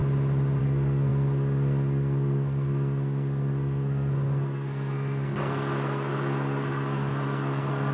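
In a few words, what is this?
vehicle engine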